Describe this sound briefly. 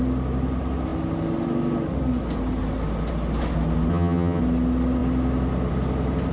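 Alexander Dennis Enviro400 double-decker bus heard from inside the lower deck: the diesel engine runs low and steady.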